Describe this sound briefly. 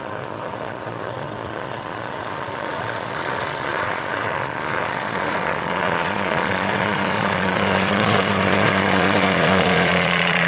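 Powerboat with a 460 cubic-inch Ford big-block V8 running flat out, its steady engine note and the hiss of its spray growing louder as it approaches.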